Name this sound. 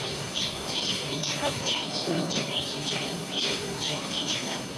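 bird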